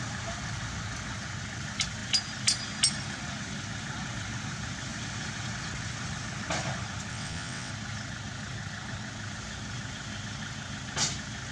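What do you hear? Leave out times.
Small crawler bulldozer's diesel engine running steadily as it pushes a dump truck. A few sharp metallic clicks cut through.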